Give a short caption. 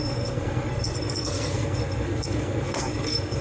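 Light rustling and jingling of a feather wand toy being waved and batted during play, over a steady low hum.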